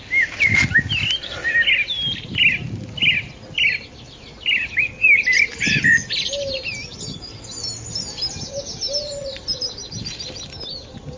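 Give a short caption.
Small songbirds chirping and singing in quick, varied notes and trills, with a couple of low thumps.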